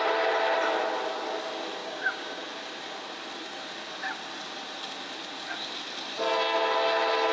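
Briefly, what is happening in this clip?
A CSX freight locomotive's multi-chime air horn sounds for a grade crossing as the train approaches.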